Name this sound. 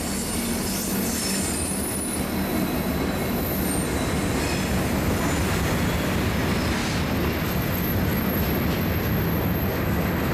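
freight train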